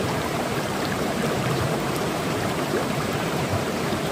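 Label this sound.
stream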